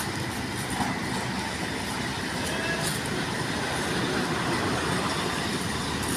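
Steady low rumble of a truck engine running at idle.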